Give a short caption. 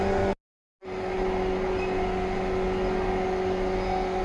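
JR 185 series electric multiple unit running at speed, heard from inside the carriage: a steady rumble of wheels on rail under a hum at a held pitch, with faint ticks now and then.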